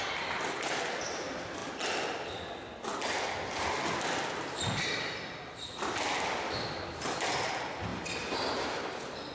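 Squash rally: the ball smacking off rackets and the court walls about once a second, with short high shoe squeaks on the court floor in between.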